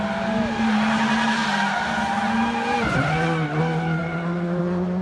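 Drift car's engine held at high revs with a steady note while its tyres squeal and skid through a slide; about three seconds in the engine note dips briefly, then climbs again as the slide goes on.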